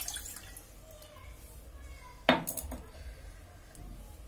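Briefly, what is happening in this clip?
Last of a cup of water trickling and dripping from a glass mug into an aluminium cooking pot, with small clinks.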